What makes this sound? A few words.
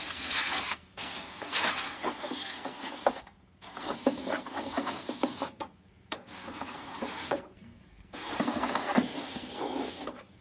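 air gun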